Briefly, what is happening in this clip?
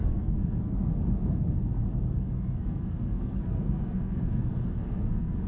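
A car driving along a road: the steady low rumble of its engine and tyres.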